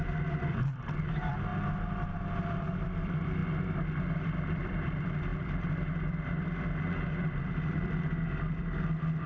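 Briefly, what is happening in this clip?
Motorcycle engine running under way, heard from the rider's seat with wind rush. The engine note eases slowly downward as the bike slows.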